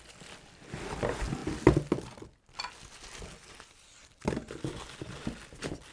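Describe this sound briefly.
Plastic packaging bags crinkling and rustling in gloved hands as wrapped parts are lifted out of a box. The crinkling comes in irregular bursts, with a few short pauses.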